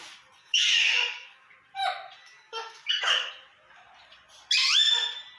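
Green parakeets squawking: about five harsh, loud calls, the loudest about half a second in, and near the end a shriller call that rises in pitch and then holds it.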